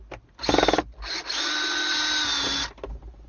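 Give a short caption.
DeWalt 20V cordless drill backing out screws from a plastic armrest lid. Its motor whines steadily in three short runs, with clicks and handling noise in the pauses between them.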